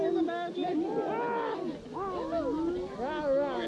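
People's voices overlapping, with strongly sliding pitch and no clear words, like playful vocalizing among a small group.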